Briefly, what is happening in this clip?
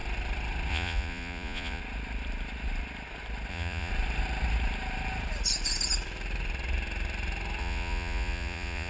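Go-kart running hard around an indoor track, its pitch rising and falling with the throttle through the corners, over a heavy low rumble.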